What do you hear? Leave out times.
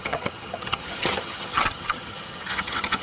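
Handling noise on a camcorder's built-in microphone.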